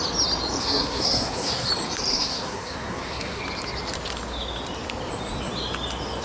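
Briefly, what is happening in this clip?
Outdoor ambience of small birds chirping and twittering on and off, over a low rumble like wind on the microphone.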